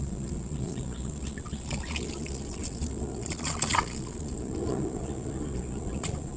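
Plastic bait tub handled with a few light clicks and knocks, the sharpest about four seconds in, over a steady low outdoor rumble.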